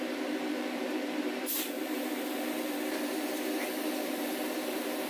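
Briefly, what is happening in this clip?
TIG welding metal engine-mount brackets: a steady buzzing hum.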